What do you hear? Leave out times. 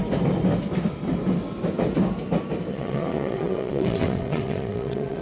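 JR West 225-series electric train running, heard from inside the car.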